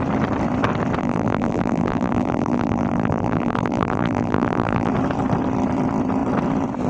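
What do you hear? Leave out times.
Small motorcycle engine running steadily at cruising speed with a constant hum, over the rush of road and wind noise.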